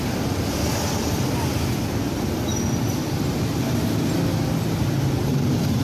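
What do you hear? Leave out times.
Heavy city road traffic.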